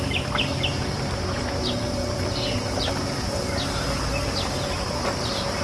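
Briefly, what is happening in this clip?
Outdoor ambience: a steady high insect drone with many short chirps and clicks scattered through it, over a low steady hum.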